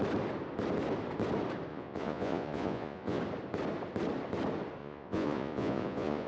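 Consumer fireworks going off in a rapid volley, about three bangs a second, each bang trailing off before the next.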